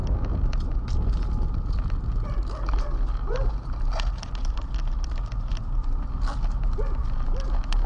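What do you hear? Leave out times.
Bicycle riding over rough asphalt, heard from a handlebar-mounted camera: a steady rumble of wind and road vibration with scattered clicks and rattles from the bike.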